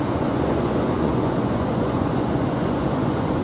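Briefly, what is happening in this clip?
Rough surf breaking and washing on the beach as a steady rush of noise.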